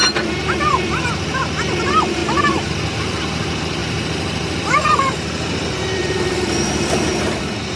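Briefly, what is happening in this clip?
A heavy-equipment diesel engine running steadily, its pitch shifting a little now and then.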